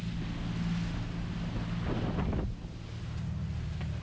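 Mainship 390 trawler running underway: the steady low drone of its diesel engine under wind buffeting the microphone and water rushing past the hull, with a louder rush of wind about halfway through.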